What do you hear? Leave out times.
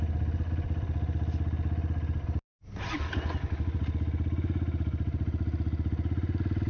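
Dirt bike engine idling at low speed, a steady, evenly pulsing engine note.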